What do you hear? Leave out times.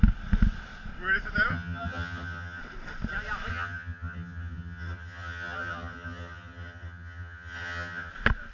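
A motorboat underway at sea: a steady engine drone with water rushing past the hull and wind on the microphone, broken by a few short knocks.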